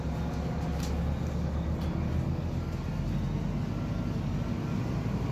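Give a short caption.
Scania DC9-17 nine-litre five-cylinder diesel engine of a 2007 Scania CN270UB city bus running under way, heard from inside the passenger cabin with road noise. The engine's pitch shifts several times, and there are a few brief clicks from the cabin.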